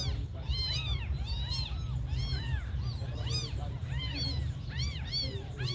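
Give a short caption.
Several newborn kittens mewing.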